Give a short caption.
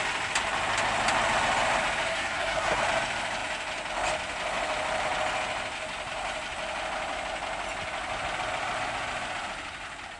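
Kato truck crane's diesel engine running as the crane is driven into position, its level swelling and easing.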